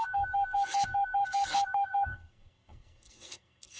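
A rapid string of short dual-tone beeps like telephone keypad (DTMF) tones, about six a second for two seconds after a brief single tone. These are radio signalling tones ahead of an emergency dispatch call, heard over a scanner.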